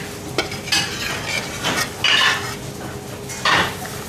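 Metal spoon scraping a frying pan and clinking against a ceramic bowl as pasta in tomato sauce is served out: a handful of short, separate scrapes and clinks.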